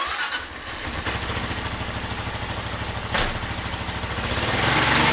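Motorcycle engine running with an even pulsing beat, then revving up a little about four and a half seconds in; a brief click about three seconds in.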